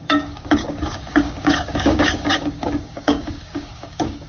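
Long steel ladle scraping and stirring thick carrot halwa (gajrela) in a stainless steel kadhai. It makes a quick run of scrapes and metal clinks, each stroke ringing the pan briefly, busiest in the first couple of seconds.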